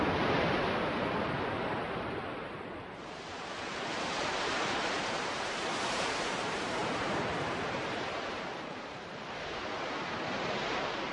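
Ocean surf: waves washing in and drawing back in slow swells, three surges over about twelve seconds.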